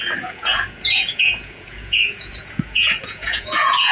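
Birds chirping in short, high calls, one sweeping downward, with a louder, harsher call near the end.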